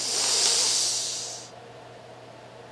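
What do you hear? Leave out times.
A man breathing slowly and deeply close to a clip-on microphone.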